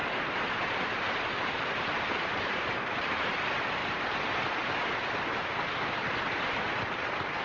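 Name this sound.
audience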